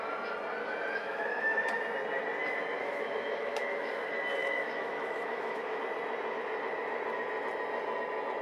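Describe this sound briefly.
O-gauge model train running on three-rail track: a steady motor whine over rolling wheel noise.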